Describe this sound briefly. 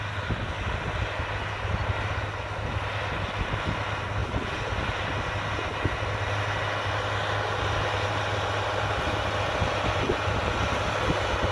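Agco Allis 9785 tractor's diesel engine running steadily under load with a low, even hum.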